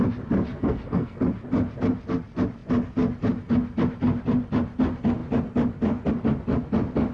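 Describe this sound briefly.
BR Standard Class 4 steam locomotive working hard as it pulls away with a train.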